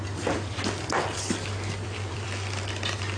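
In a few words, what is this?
room tone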